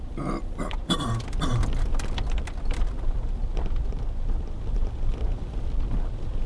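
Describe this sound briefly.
Low rumble of a vehicle driving slowly, heard from inside through a dashcam, with scattered ticks and crackles as it rolls from wet pavement onto a gravel road.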